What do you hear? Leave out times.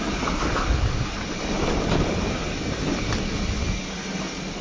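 Mountain bike ridden fast on a dirt singletrack trail: tyres rolling on dirt under a constant rushing noise, with the frame and parts rattling and knocking over bumps and roots throughout.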